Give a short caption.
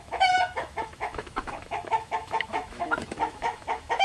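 Chickens clucking.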